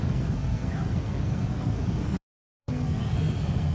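Steady low rumble of wind buffeting the microphone outdoors. It cuts to dead silence for about half a second a little past two seconds in, then resumes.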